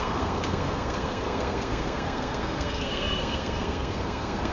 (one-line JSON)
{"title": "Colonia Centro, Mexico City, Federal District, Mexique - Rain in Mexico City during the night on 18th of july WLD 2015", "date": "2015-07-18 21:00:00", "description": "Rain in Mexico City during the night on 18th of july (World Listening Day 2015) recorded from the balcony above the Alameda Park (downtown Mexico City). Thunder and rain, voices and cars in background. Some police siren (during a long time at the end).\nWLD 2015\nRecorded by a MS Setup inside a Cinela Zephyx Windscreen and Rain Protection R-Kelly\nSound Devices 788T Recorder + CL8", "latitude": "19.44", "longitude": "-99.15", "altitude": "2243", "timezone": "America/Mexico_City"}